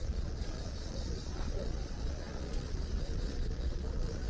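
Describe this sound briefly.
Outdoor street ambience: a steady low rumble with no distinct events.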